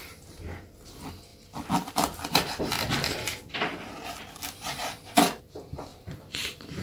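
Kitchen knife blade scraping and rubbing along a wooden cutting board in irregular strokes as it slides under a raw sole fillet, with one sharper scrape about five seconds in.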